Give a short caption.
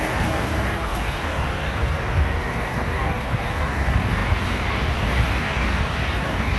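Steady wind and road rumble from riding a bicycle, with traffic noise in the background.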